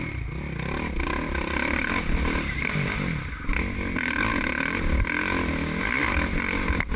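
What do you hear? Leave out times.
Motocross bike engine revving up and down as it is ridden, its pitch rising and falling over and over, with a few sharp knocks.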